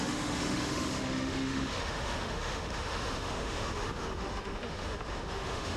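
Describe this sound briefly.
Dirt bike engine heard from the rider's seat, its pitch climbing and dropping repeatedly as it accelerates and changes speed.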